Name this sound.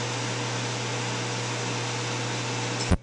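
medical laser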